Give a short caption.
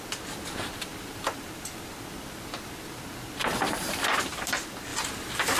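Paper instruction sheet being handled.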